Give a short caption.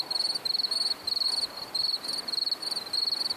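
A cricket chirping: a high, evenly repeated chirp that keeps up without a break.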